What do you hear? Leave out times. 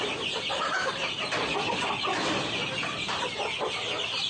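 A flock of young native chickens peeping and clucking continuously in a dense chorus of short high chirps.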